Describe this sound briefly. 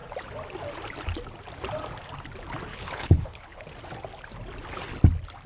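Water splashing and lapping around a plastic kayak moving across a rippled lake, with a few sudden low thumps against the hull, loudest a couple of times in quick succession.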